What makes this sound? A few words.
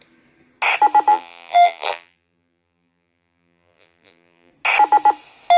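two-way radio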